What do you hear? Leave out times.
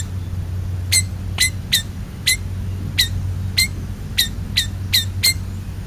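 American crow giving short, harsh caws.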